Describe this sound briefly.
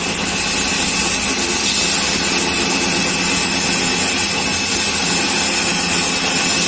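Pressure washer running steadily, its high-pressure spray hissing across the slats of a wooden table. The motor's hum is even throughout, with no breaks.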